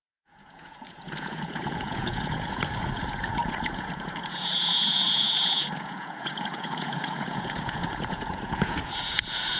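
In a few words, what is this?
scuba regulator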